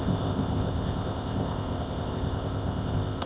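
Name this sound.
background rumble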